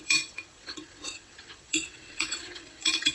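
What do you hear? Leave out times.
A metal fork clinking and scraping against a plate as food is picked up. There are several sharp clinks with a short ring.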